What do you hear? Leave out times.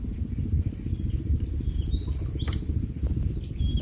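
Outdoor ambience on the water: a low, uneven rumble with a steady high insect drone and short high bird chirps scattered through it, plus a few brief light clicks as the gill net is handled over the boat's side.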